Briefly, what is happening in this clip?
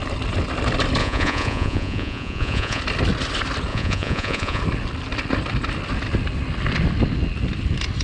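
Mountain bike descending a rocky trail at speed: tyres crunching over loose stones and gravel, with frequent sharp knocks and rattles from the bike, and wind buffeting the microphone.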